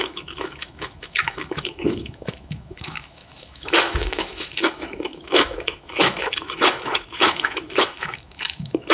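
Close-miked eating: a person bites into and chews sauce-coated food, with wet crunching and mouth clicks and smacks in an irregular stream. The loudest crunch comes about three and a half seconds in.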